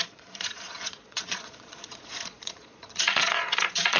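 Small plastic clicks as a marble is pressed into a B-Daman Strike Cobra marble-shooter toy. About three seconds in comes the shot: the marble clatters and rolls across the tabletop in a quick run of rattling clicks.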